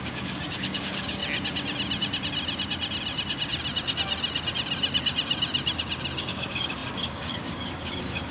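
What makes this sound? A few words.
animal call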